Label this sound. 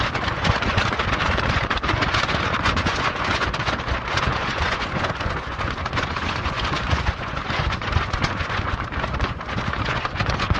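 wind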